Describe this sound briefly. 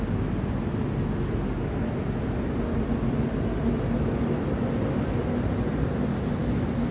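Steady low background rumble with a faint hum and no distinct events.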